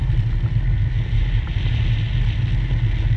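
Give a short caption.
Wind rushing over the microphone of a camera riding with a parasail, a steady low rumble.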